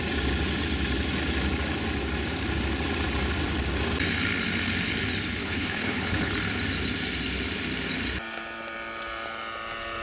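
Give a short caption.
Propeller aircraft engine: a loud, steady run.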